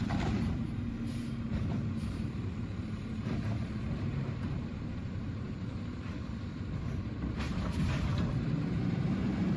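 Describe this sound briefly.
Garbage truck's diesel engine running steadily down the street, with several short sharp hisses and knocks that fit air brakes and bin handling.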